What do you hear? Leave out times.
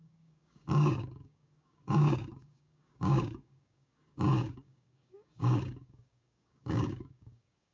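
Male lion roaring.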